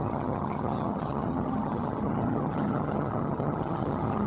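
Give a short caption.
Jet airliner engines: a steady low rumble.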